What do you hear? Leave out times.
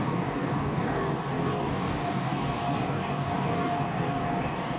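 Steady drone of a running engine or machine: an unbroken low hum with a few level higher tones over it.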